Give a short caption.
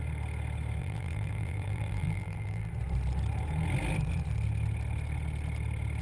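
Cummins turbo-diesel pickup engine running at low speed, heard from the hood: a steady low rumble.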